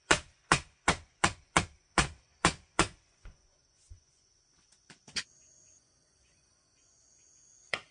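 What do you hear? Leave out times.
Repeated sharp blows on bamboo.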